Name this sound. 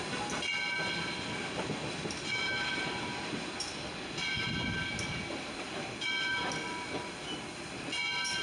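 locomotive bell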